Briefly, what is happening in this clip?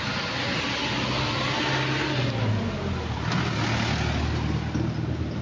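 Street traffic: motor vehicle engines running and passing, with a low rumble that rises and falls.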